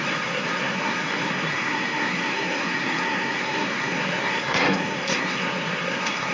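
Steady mechanical hum of the boiler room, with one sharp knock about four seconds in as the removed metal boiler burner is handled.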